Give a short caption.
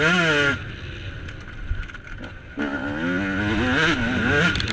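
Yamaha YZ125 two-stroke single-cylinder motocross engine, heard from the rider's helmet, revving up in several pulls with its pitch climbing through each, and dropping off between them as the throttle is rolled off.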